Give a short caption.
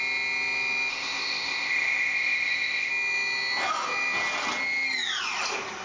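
Makino S33 machining center's spindle whining at speed.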